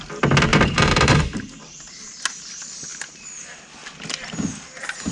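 A burst of knocking and rattling about a second long as gear is handled in a small fishing boat, followed by quieter scattered clicks.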